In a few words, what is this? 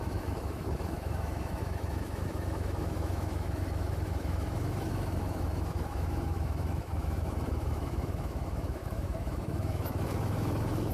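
motorcycle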